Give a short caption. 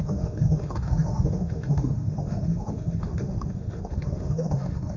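Water noise heard underwater.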